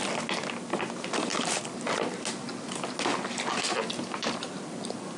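A snack wrapper crinkling and a child biting and chewing a chocolate snack: quiet, irregular crackles and clicks.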